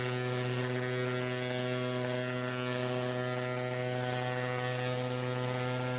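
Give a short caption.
CNC gasket cutter's pneumatic oscillating knife running as it cuts a graphite gasket sheet, a loud, steady buzzing hum.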